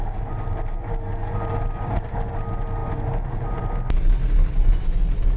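Diesel engine of a tracked bulldozer running, heard from inside its cab, with a backup alarm beeping about once a second. About four seconds in, the sound cuts suddenly to a louder engine run with no beeping.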